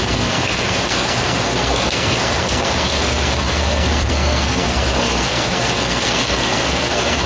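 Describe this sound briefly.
Steady bubbling and trickling of aquarium water from air stones and filters, under a constant low hum of pumps.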